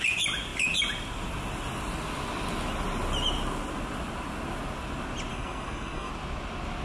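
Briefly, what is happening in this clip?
Street ambience: birds chirping in short bursts over a steady traffic hum.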